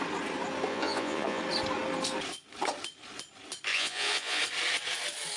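Stick (arc) welder crackling and sizzling as it welds steel rod, with a steady hum beneath it; the crackle cuts off about two seconds in. A few sharp clicks follow, then a scratchy rasping noise near the end.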